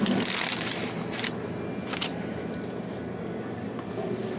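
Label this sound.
eating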